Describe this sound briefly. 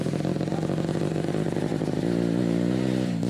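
Dirt bike engine revving hard on a motocross track, its pitch climbing and dropping with the throttle as the bike passes.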